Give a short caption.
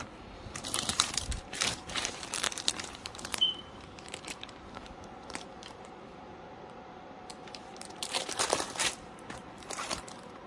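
Thin clear plastic packaging crinkling and rustling in several short, irregular bouts as the sewing rulers inside their plastic sleeves are handled, with quiet pauses between.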